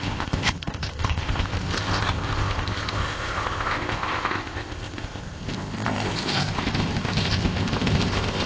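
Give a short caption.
Wind buffeting the camera microphone and tyres rumbling over grassy dirt as an electric mountain bike rides off-road, with frequent knocks and rattles from the bumps.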